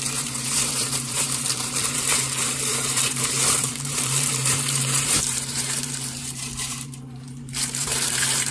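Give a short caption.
Thin disposable plastic gloves crinkling and rustling as hands press rice and fillings onto seaweed and roll gimbap, with small scattered taps, over a steady low hum.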